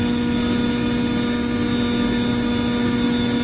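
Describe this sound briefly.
Rawsuns RSTM262-J EV drive system's electric motor and controller running, with a steady electrical hum and a faint whine that slowly rises in pitch as the motor speeds up under a light accelerator.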